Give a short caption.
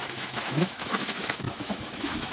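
Black bubble-wrap packaging rustling and crinkling as it is handled and pulled off a boxed telescope, in many small crackles.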